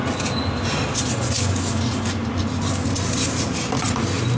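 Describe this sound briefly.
Small pieces of cardboard being handled and pushed onto a toothpick: scattered light clicks, scrapes and rustles.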